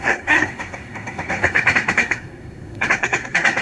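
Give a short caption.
Duck quacking and fast chattering in long runs of rapid, evenly repeated notes, broken by a few short pauses.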